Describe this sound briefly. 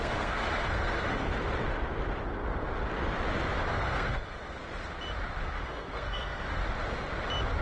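Wind rushing over the RC flying wing's onboard camera microphone in flight.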